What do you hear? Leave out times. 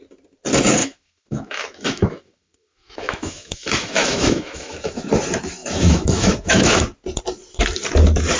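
A cardboard shipping box being cut open with a utility knife and handled: packing tape slit and torn, cardboard scraping and crinkling as the box is turned over and its flaps pulled open.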